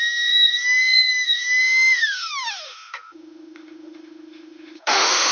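Compact trim router running at speed with a steady high whine, switched off about two seconds in and winding down over about a second. After a short quiet stretch, a benchtop table saw starts up near the end, its motor coming quickly up to speed.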